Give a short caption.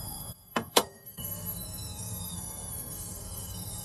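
Philips CM8833-II CRT monitor's flyback transformer giving a very high pitched whine made of several steady tones, a sign that the flyback transformer has gone bad.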